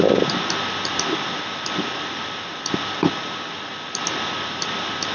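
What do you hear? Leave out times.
Scattered, irregular clicks of a computer mouse and keyboard being worked, over a faint steady hiss and a thin high hum.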